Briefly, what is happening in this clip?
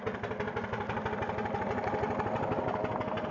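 4-inch-scale Fowler live-steam traction engine under way: its exhaust beats rapidly and evenly up the chimney.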